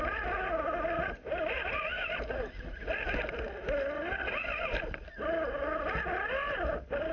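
RC rock crawler's electric motor and gearbox whining, the pitch rising and falling with the throttle as it crawls over rocks, cutting out briefly several times when the throttle is let off.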